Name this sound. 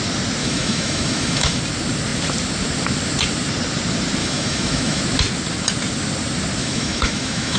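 hoe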